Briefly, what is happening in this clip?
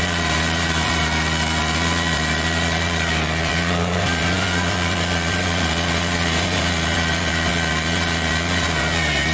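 Kubota BX sub-compact tractor's three-cylinder diesel engine running steadily under load as the tractor pushes deep snow, with a thin higher whine above the engine note that shifts slightly in pitch now and then.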